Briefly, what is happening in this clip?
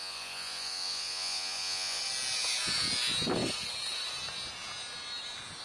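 HobbyZone Champ RC plane's small electric motor and propeller buzzing faintly overhead, a thin high whine that wavers up and down in pitch as the plane flies past.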